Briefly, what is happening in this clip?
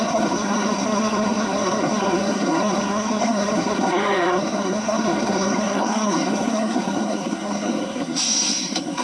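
Simulated truck diesel engine from an RC model's Das Mikro TBS Mini sound module, played through the model's onboard speakers.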